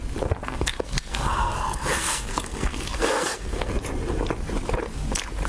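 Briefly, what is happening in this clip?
Close-miked chewing of a layered matcha cream pastry: a dense, continuous run of mouth clicks and smacks.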